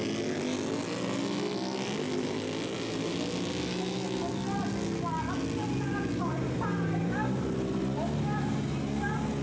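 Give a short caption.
Ducati Monster's L-twin engine revving on and off the throttle, its pitch wavering up and down the whole time.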